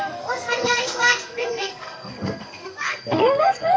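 Children's voices chattering and calling out, with indistinct talk that comes and goes, loudest near the end.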